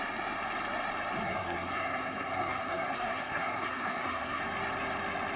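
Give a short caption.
A steady drone of many held tones stacked together.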